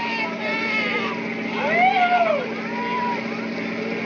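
Onlookers' voices calling out and exclaiming, with one long drawn-out shout about two seconds in, over the steady hum of the ferry's idling engine.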